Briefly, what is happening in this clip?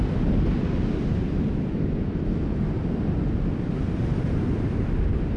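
Surf breaking on a sandy beach, a steady wash of waves, mixed with wind buffeting the microphone in a low rumble.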